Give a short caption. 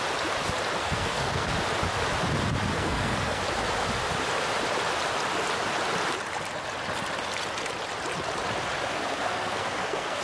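A dense mass of fish churning and splashing at the surface of a crowded pond while competing for food: a steady hiss of countless small splashes with scattered sharper plops.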